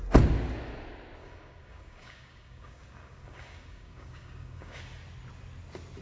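A car door shut with a solid thud about half a second in, then a few soft footsteps over a low steady hum.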